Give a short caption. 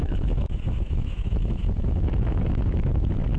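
Strong wind buffeting the camera microphone: a loud, steady low rumble.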